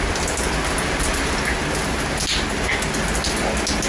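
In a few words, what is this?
rain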